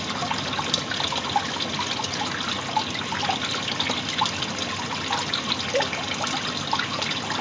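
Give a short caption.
Aquarium water trickling steadily, as from a filter return, with a thin high-pitched whine that comes and goes a few times.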